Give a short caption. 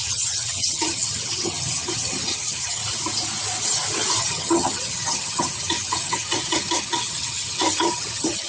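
Chopped onions and green chillies sizzling in hot oil in a non-stick pan, stirred with a wooden spatula.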